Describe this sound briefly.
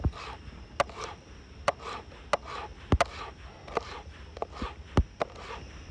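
A kitchen knife chopping vegetables (capsicum and onion) makes irregular sharp knocks, a few of them heavier, over steady cricket chirring.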